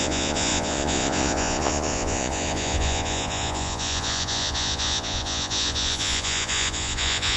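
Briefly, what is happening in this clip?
Spirit box (ghost-box radio) sweeping through stations.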